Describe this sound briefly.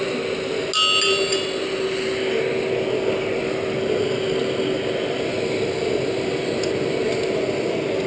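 A few sharp hammer blows on the anvil.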